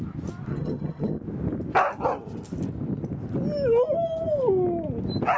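Siberian husky vocalizing in play: a long, wavering call that falls in pitch, in the middle, with short sharp barks about one and a half seconds in and again near the end.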